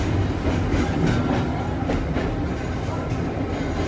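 Australian-built vintage streetcar running along the track, heard from inside the car: a steady rumble with irregular sharp clacks from the wheels and rail joints.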